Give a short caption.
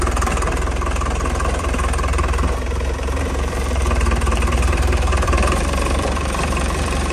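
An engine running steadily with a low rumble, its tone shifting a few times.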